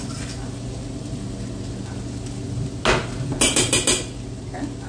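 Stainless steel saucepan clanking as it is set down on the stovetop about three seconds in, followed by a quick run of four metal clinks, over a low steady hum.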